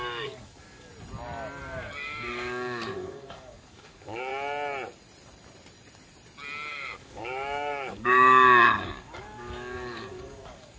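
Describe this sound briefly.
Cattle mooing over and over, many short calls that rise and fall in pitch and often overlap.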